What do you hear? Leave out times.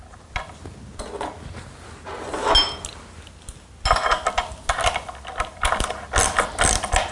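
Hand socket ratchet clicking in a long run of quick strokes as a bolt and its hex nut are run down and tightened.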